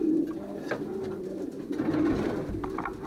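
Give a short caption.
Racing pigeons cooing in their loft, a continuous low, pulsing coo.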